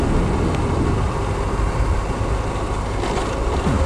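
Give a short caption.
Yamaha YZF-R6S sport bike's inline-four engine running steadily under way uphill, mixed with a steady rush of wind and road noise.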